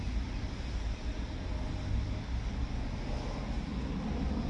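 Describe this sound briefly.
Steady outdoor background noise: a fluctuating low rumble under a faint hiss, with no distinct events.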